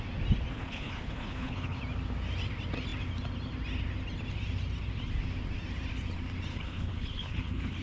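A steady low motor hum, with faint bird calls over it and a few short clicks near the end.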